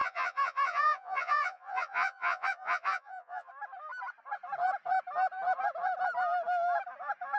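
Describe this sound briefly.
Geese honking and calling as a flock circles low.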